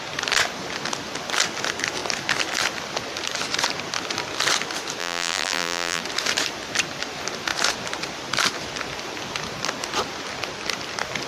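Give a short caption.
Plastic 3x3 puzzle cube being turned by hand.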